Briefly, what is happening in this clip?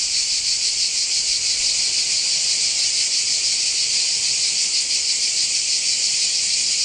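Cicadas buzzing in a dense, steady chorus with a fast pulsing.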